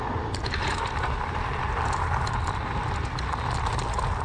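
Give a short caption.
Riding noise from a moving bicycle: a steady, choppy low rumble of wind and rolling, with scattered light clicks.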